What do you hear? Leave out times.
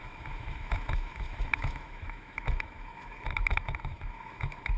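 Wind buffeting a helmet-mounted camera at riding speed, over a Honda CRF450X dirt bike's single-cylinder four-stroke engine running underneath.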